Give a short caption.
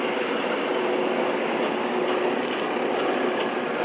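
Jet engines of a taxiing Airbus A320-family airliner running at idle, heard from a distance as a steady rushing hiss with a faint hum.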